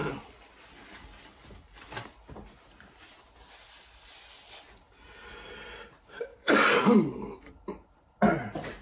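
A man coughs twice, loudly, about six and a half seconds in and again about two seconds later. Before that come light taps and rustles of cardboard food packaging being handled.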